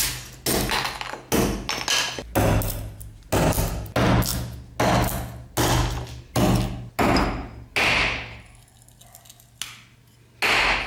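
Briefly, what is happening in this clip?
A large butcher knife chopping and splitting pine wood pieces stood on a wooden block.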